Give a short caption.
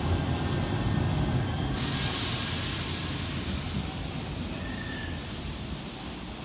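Hanshin 8000 series electric train pulling out of the station: wheels and motors rumbling, building as it gathers speed.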